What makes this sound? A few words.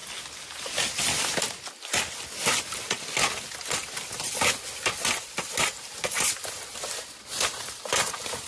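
knocking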